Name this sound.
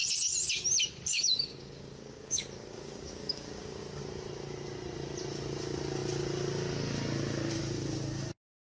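monkey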